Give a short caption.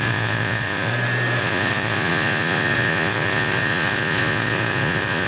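Flatbed tow truck's hydraulic winch system running under the control lever, paying out cable as a pickup truck rolls down the tilted bed: a steady low hum with a steady high whine over it.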